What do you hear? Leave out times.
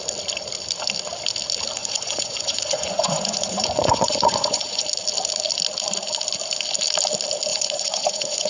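Underwater sound of a shallow coral reef heard from a camera just below the surface.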